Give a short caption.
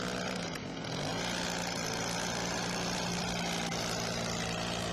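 Two-stroke gas engine of a 50cc-class radio-controlled MXS-R aerobatic plane running in flight. Its note rises and falls repeatedly as the throttle changes and the plane manoeuvres, with steady stretches in between.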